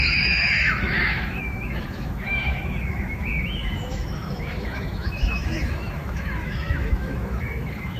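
Birds calling and chirping in short, scattered calls over a steady low background rumble, loudest about half a second in.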